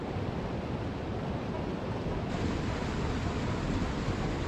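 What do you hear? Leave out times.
Shallow, fast mountain stream rushing over stones and rocks in a steady, full rush of water.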